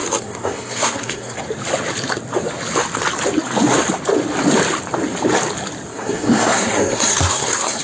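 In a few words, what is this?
footsteps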